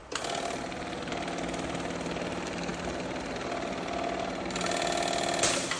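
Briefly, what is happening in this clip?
Automatic bag-closing sewing head stitching the top of a full woven sack as the conveyor carries it through.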